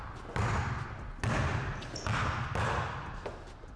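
Basketball dribbled on a hardwood gym floor: about six sharp bounces, a little under a second apart, each echoing in the hall.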